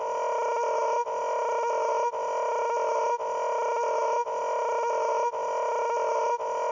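A steady droning tone, several pitches held together, looped over and over with a short break about once a second.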